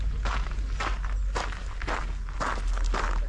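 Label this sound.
footsteps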